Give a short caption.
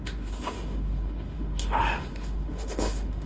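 Close-miked eating sounds of people eating mutton curry and rice by hand.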